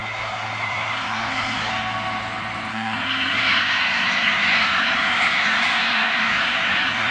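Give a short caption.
Claas Jaguar self-propelled forage harvester working at full load as it chops whole-crop cereal: a steady engine drone under the rushing hiss of the chopper and crop blower.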